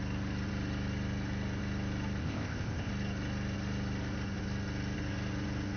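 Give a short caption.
Fire truck engine running steadily at a constant pitch, driving the pump that feeds the hose jet onto the fire, with a hiss over it.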